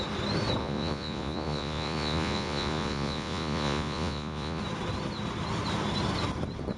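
Freight cars of a passing Union Pacific mixed freight train rolling by, with steady rumble of wheels on rail and wind buffeting the microphone. A high, wavering wheel squeal carries through the first half and fades out.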